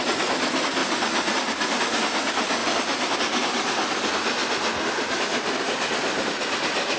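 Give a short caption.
Train running on its track: a steady, dense rushing rattle of wheels on rails.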